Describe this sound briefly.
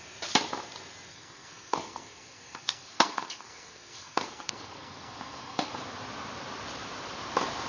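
Tennis balls struck by rackets and bouncing on a hard court during a rally.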